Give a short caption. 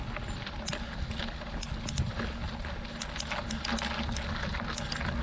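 Mountain bike riding over a rocky dirt road: many small clicks and rattles from the bike and loose stones over a steady low rumble.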